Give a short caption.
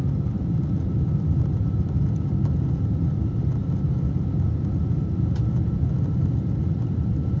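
Steady cabin noise of a Boeing 747-400 climbing out after takeoff: a deep, even rumble of the engines and airflow, with a faint high tone that creeps slowly upward in pitch.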